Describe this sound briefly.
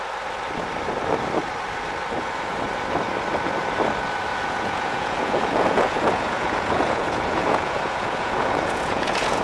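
A 1973 Case 1370 tractor's A504DT six-cylinder turbo diesel engine running steadily.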